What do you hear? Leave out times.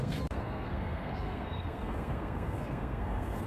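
Steady outdoor city background noise with a low hum.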